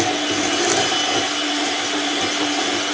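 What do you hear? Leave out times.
Electric hand mixer whipping a cream mixture in a glass bowl: after a couple of faint taps.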